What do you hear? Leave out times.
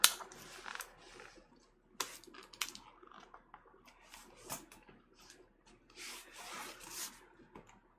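A package being opened and unpacked by hand: scissors cutting, paper and cardboard rustling and tearing, with scattered sharp clicks and knocks.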